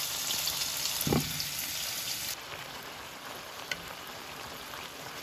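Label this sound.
frying food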